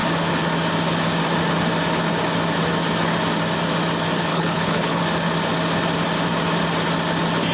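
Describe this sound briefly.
Fire engine idling: a steady engine drone with a constant low hum that does not rise or fall.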